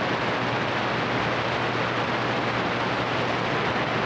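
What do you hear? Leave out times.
CB radio receiver hissing with steady static on an open channel, with no station coming through.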